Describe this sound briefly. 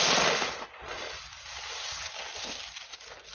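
Soap-foamed wet sponges squeezed by hand.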